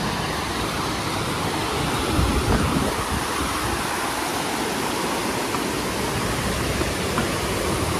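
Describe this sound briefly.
A mountain creek rushing over rocks, a steady, even hiss of white water.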